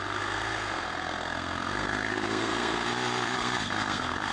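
Off-road motorcycle engine running and revving, its pitch rising and falling as the throttle is worked, turning choppier near the end.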